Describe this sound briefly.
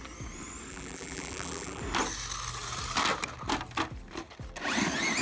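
Electric RC monster truck's motor whining and rising in pitch as it accelerates.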